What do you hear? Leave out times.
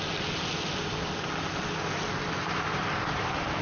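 Hovercraft engine and ducted propeller running as the craft glides off over snow-covered ice, its engine hum growing fainter under a steady rushing hiss of air.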